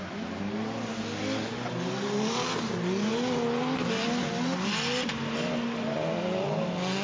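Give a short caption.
Nissan 350Z drifting on a wet track, its engine revving up and down again and again as the throttle is worked through the slides.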